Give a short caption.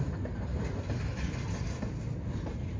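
Freight train tank cars and covered hopper cars rolling past close by: a steady rumble of wheels on rail with a running clickety-clack of wheels over the rail joints.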